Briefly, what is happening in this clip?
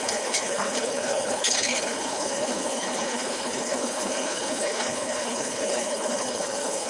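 Homemade waste-oil burner, fed by compressed air, firing a melting furnace: an even, unbroken rushing noise.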